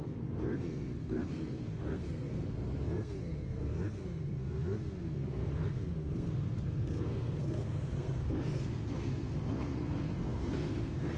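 A full start gate of MX2 motocross bikes revving on the line before the race, many engines blipping up and down in pitch over one another.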